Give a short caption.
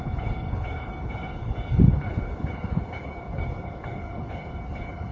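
Japanese level-crossing alarm ringing steadily with the barriers down.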